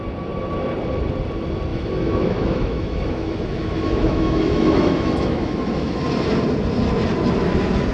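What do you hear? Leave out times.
Airbus A380-800's four Rolls-Royce Trent 900 turbofans at takeoff climb power as the airliner passes overhead: a loud jet roar with a whining tone that slides slowly downward.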